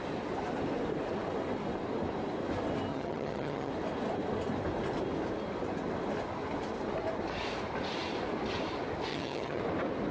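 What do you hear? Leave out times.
Steam-hauled 3'6" narrow-gauge passenger train heard from an open carriage window: a steady rolling rumble of wheels on the rails.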